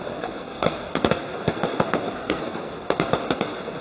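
Distant aerial fireworks bursting: an irregular string of over a dozen sharp pops and bangs, some in quick clusters.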